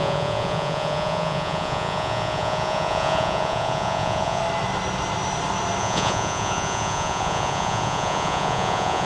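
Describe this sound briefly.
Keio 7000 series electric train accelerating, heard from on board.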